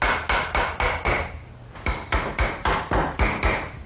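Hammer tapping the end of a galvanized steel electrical conduit pipe, driving it home through an eye bolt on the swing frame. The light blows come in two quick runs, about four a second, with a short pause between, and each carries a slight metallic ring.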